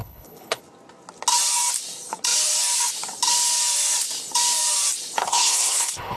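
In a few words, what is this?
power saw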